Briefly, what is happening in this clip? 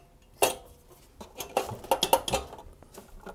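Metal clinks and knocks as a Touratech lower crash bar and its mounting bolts are handled and fitted against a motorcycle's frame, some with a short ring.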